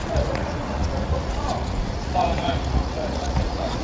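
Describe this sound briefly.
Footsteps on a pavement while walking.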